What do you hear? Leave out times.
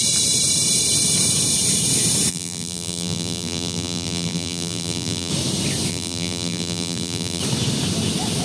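Insects calling in the field.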